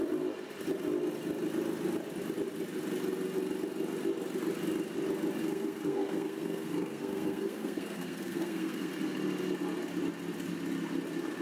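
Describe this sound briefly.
Yamaha 20 hp short-shaft outboard motor running steadily on its first run after new ignition coils were fitted, running smoothly.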